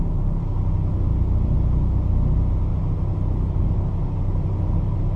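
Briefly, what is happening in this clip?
Toyota 2GR-FE 3.5-litre V6, swapped into a mid-engine MR2, idling at a standstill, heard from inside the cabin as a steady low sound.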